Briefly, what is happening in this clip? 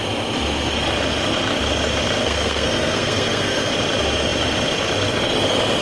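A Philips Cucina compact food processor's motor runs steadily with a constant high whine as it purées cooked lentils with onion and oil.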